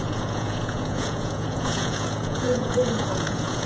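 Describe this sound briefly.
Clear plastic bag crinkling and rustling as hands work a stuffed decoration out of it. The crinkling is soft and irregular.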